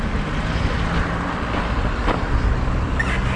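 Steady outdoor background noise, a low fluttering rumble under a hiss, with a few short high sounds near the end.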